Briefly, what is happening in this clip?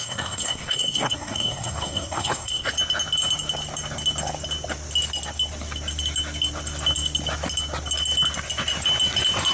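Beagles baying as a pack, several voices overlapping in rapid repeated calls, the sound of hounds running a hot scent trail.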